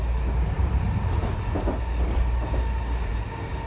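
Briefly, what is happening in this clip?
Chikuho Electric Railway 3000-series car running at speed, its nose-suspended (tsurikake) traction motors growling, heard from inside the car through open windows, with wheels clicking over the rail joints.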